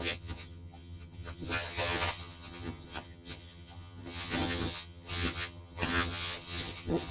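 Clear plastic shrink wrap being peeled and torn off an iPad Pro box, crinkling and crackling in repeated bursts. It is crumpled in the hand near the end.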